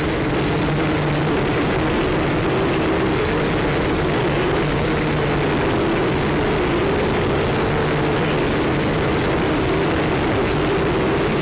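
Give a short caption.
SYMA toy quadcopter's small electric motors and propellers whining loudly, heard close up through the drone's own onboard camera, the pitch wavering up and down as the throttle changes.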